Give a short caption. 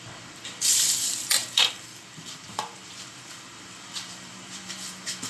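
Kitchen handling sounds: a plastic bag rustling briefly.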